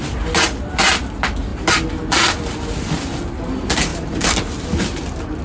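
Woven plastic sack rustling and scraping in short, irregular strokes as it is worked open by hand at its stitched top.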